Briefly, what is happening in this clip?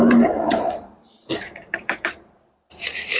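Steel trowel scraping and cutting lime mortar on a hand-held hawk.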